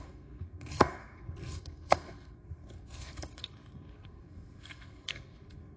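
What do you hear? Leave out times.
Knife chopping an English cucumber into half-moons on a plastic cutting board.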